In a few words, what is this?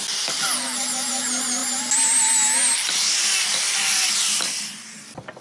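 angle grinder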